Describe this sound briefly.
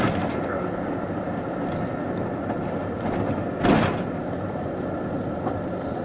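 Steady road and engine noise heard from inside a moving vehicle's cabin.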